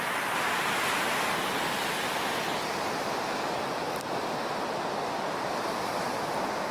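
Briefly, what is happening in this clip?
Ocean surf: a steady, even wash of breaking waves.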